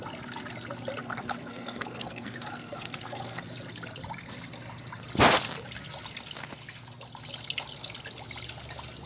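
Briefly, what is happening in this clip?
Water trickling and splashing steadily into a turtle pool from a hose outlet, with a faint steady hum underneath.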